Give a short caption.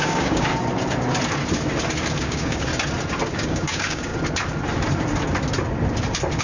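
Mitsubishi Lancer Evolution rally car's turbocharged four-cylinder engine running hard, heard from inside the cabin, with gravel stones clattering against the underbody as the car drives a gravel stage.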